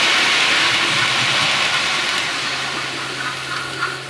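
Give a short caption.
A model train with a DCC sound steam locomotive running past on the layout's track.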